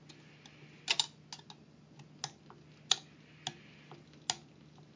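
A series of sharp, separate clicks and taps of hard mixer parts, about six in all with a double click about a second in, as the KitchenAid mixer's drip ring is pressed into place.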